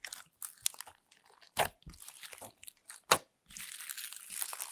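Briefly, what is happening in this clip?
Fluffy slime being stretched, pressed and squished by hand in a glass dish, giving sticky clicks and crackles.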